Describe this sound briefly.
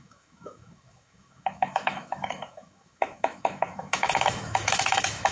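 Bamboo spoon scraping and knocking inside a bamboo cup while scooping out set jelly.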